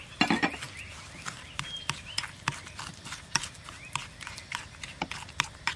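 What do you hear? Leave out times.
Metal spoon clicking and scraping against a glazed ceramic bowl in quick, irregular strokes while stirring a thick mixture.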